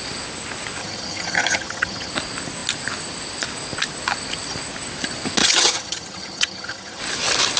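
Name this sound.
footsteps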